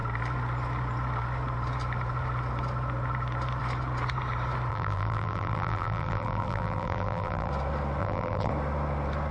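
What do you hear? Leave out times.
Oliver 1655 tractor's six-cylinder engine running steadily while driving, loud and close.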